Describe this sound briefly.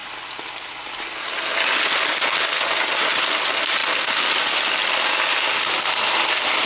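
Kimchi sizzling in hot oil in a frying pan as it is stirred with a wooden spatula.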